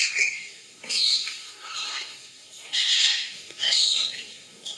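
Birds calling: a run of sliding, pitched chirps mixed with several harsh, noisy squawks.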